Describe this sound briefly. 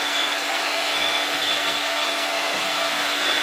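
Electric hand mixer running steadily, its beaters whisking egg whites, yolks and oil into a sponge-cake batter in a glass bowl: an even motor whir with a thin high whine.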